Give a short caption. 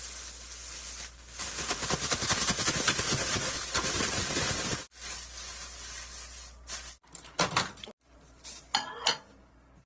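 A plastic bag rustling as frying-flour mix is poured over shishito peppers inside it.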